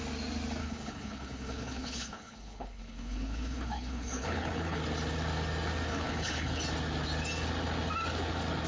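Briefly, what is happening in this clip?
Caterpillar D6R XL bulldozer's diesel engine running steadily as the machine pushes earth and brush with its blade, with clanking from its steel tracks.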